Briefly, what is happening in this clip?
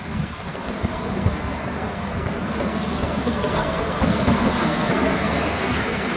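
Ocean surf.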